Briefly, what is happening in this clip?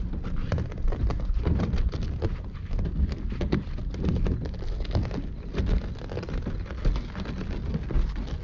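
The edge of a round boat's hull rolling over a gritty gravel path, a continuous crunching crackle of stones under the rim.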